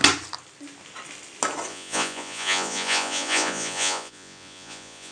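Metal slotted spatula stirring and scraping a thick, creamy masala in a frying pan, with a couple of sharp clacks against the pan at the start and a low sizzle underneath. The stirring stops about four seconds in, leaving only the quiet sizzle.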